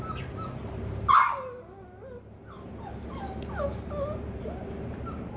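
A beagle whining in a string of short whimpers that slide up and down in pitch, with one loud, sharp yip about a second in.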